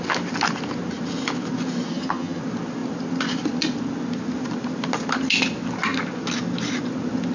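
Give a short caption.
Clear plastic packaging being handled and opened by hand, crinkling and clicking in scattered bursts.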